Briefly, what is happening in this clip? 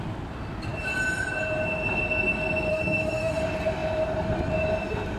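Blackpool Balloon double-deck tram running on its rails.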